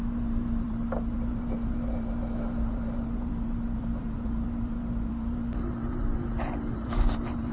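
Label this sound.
machine hum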